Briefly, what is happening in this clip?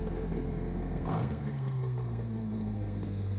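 1999 Arctic Cat Tigershark TSL 770 jet ski's two-stroke engine running on a test, idling steadily.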